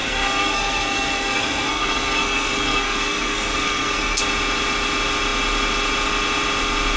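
Steady electrical whine of several tones from the switch-mode power supply of a Ground Zero 10K car amplifier, powered up with its driver board removed. It comes on just after the start, and there is one sharp click about halfway.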